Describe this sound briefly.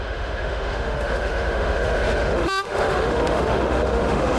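TEP70 diesel locomotive's 16-cylinder engine running under power as it passes with a track measurement car.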